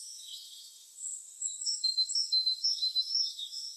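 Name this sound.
songbird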